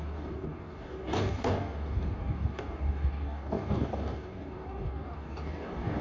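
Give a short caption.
Automated side-loader garbage truck idling with a steady low rumble while its hydraulic arm grabs, lifts and tips a yard-waste cart into the hopper and sets it back down. Hydraulic whines rise and fall, and several sharp clanks and bangs come from the cart and arm.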